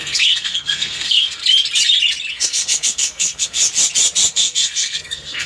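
A colony of budgerigars chattering, a dense, steady run of rapid high chirps and warbles.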